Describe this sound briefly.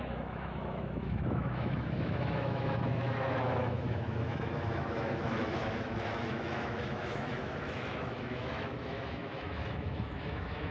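A propeller aircraft engine passing overhead.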